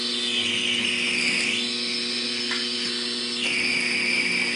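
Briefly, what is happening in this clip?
Small electric motors of N scale model locomotives running along the track: a high whine that sinks and rises in pitch a couple of times as the speed changes, over a steady low hum.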